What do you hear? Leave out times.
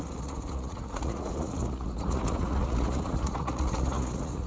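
Mountain bike descending a dirt forest trail: a continuous rumble of knobby tyres on dirt and roots with wind buffeting the microphone, and frequent sharp clicks and rattles from the bike over bumps.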